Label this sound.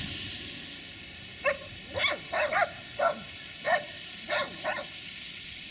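dog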